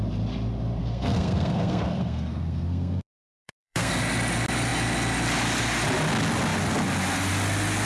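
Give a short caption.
Large truck-mounted wood chipper running under heavy load as a whole tree trunk is chipped.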